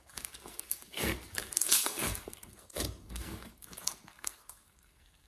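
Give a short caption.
Hands squeezing and kneading a large lump of glossy slime: irregular sticky crackling and clicking.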